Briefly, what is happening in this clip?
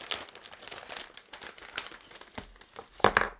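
Clear plastic zip-lock bags of small parts crinkling as they are handled and sorted.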